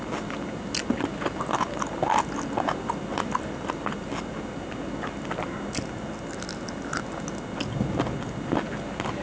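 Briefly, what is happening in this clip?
Close-miked chewing of chicken curry and rice, many short, irregular wet clicks and occasional crunches of mouth and food.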